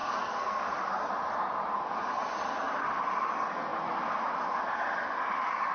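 Steady, even hum and hiss of a vehicle engine idling, with a faint steady tone running through it.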